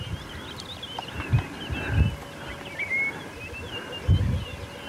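Outdoor natural ambience of many birds chirping and whistling, with a few short low thumps.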